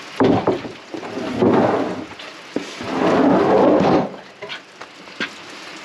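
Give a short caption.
Wood-Mizer LT15 band sawmill blade cutting through a hard maple log: an uneven crackling hiss that swells and fades several times, with scattered clicks. The blade is dull enough that the sawyer thinks it is due for a change.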